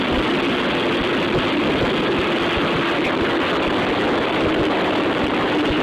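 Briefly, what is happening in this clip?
Modified Yamaha YBR 125 motorcycle's single-cylinder four-stroke engine held at high revs at full speed, very loud and steady under a dense rushing noise from the ride.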